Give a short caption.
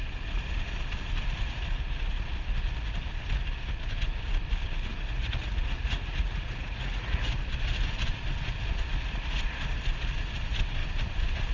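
Yamaha SR400's air-cooled single-cylinder engine running steadily while the motorcycle is ridden, under a heavy low rumble of wind on the microphone.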